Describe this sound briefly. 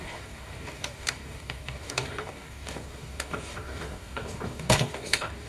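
Small, irregular clicks and light scrapes of a laptop's internal cable connectors and their plastic latches being unclipped by hand, over a low steady hum.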